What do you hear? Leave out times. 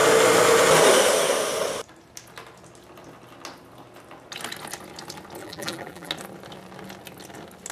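Making recycled-paper pulp. Wet shredded paper and water are handled in a blender jar with scattered splashes and clicks.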